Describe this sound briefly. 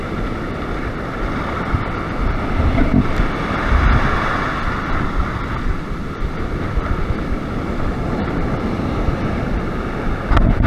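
Surf washing in over the beach, with wind buffeting the microphone.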